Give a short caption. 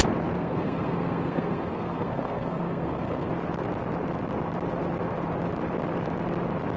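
Honda CBR650R inline-four motorcycle cruising at a steady engine speed, its hum under a constant rush of wind on the microphone.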